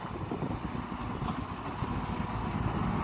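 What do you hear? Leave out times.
Hidromek 230LC hydraulic excavator's diesel engine running steadily as the machine swings, dumps its bucket and swings back.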